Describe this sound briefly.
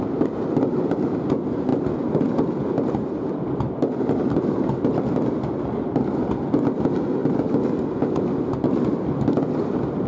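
Aerial fireworks shells bursting in quick, continuous succession: a dense run of overlapping booms with many sharp cracks throughout.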